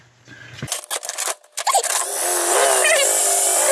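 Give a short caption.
Cordless drill with a 9/32-inch bit drilling out the blocked port-injector holes in a plastic intake manifold.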